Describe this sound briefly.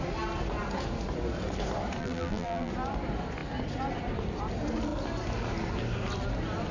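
Crowd of visitors talking in many overlapping voices, with scattered footsteps on stone paving.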